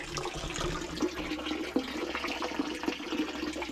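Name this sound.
running water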